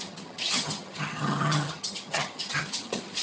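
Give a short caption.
Two Pembroke Welsh corgis play-fighting.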